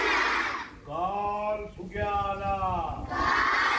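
Call-and-response chant. A crowd of young children shouts a line loudly in unison, then one voice calls out two drawn-out phrases, and the children shout back together near the end.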